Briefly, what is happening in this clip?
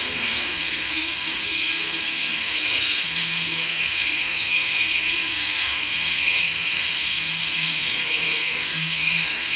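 Small toy RC helicopter's electric rotor motors whining steadily, the pitch gliding up and down now and then.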